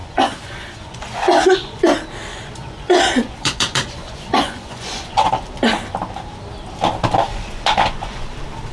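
A person coughing: a string of short, separate coughs, some coming in quick clusters.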